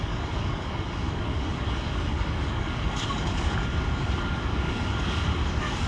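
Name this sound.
diesel locomotive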